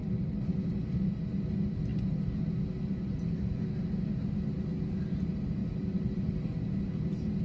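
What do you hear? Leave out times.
Airbus A321-200 cabin noise on the ground with the engines running.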